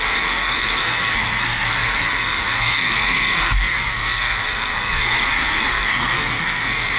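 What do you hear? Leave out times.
Steady rush of air past a paraglider in flight, heard as wind noise on the camera's microphone, with a few short knocks.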